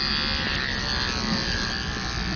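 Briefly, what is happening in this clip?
Electric pet hair clipper buzzing steadily as it is run through a dog's wet, matted coat.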